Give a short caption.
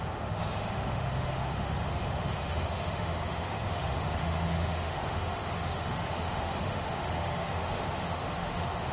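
Heavy diesel engines of Caterpillar articulated dump trucks and a crawler dozer running with a steady low rumble as they work.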